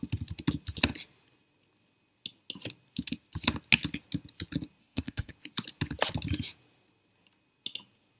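Typing on a computer keyboard: two quick runs of keystrokes with a short pause between, then a single click about seven and a half seconds in.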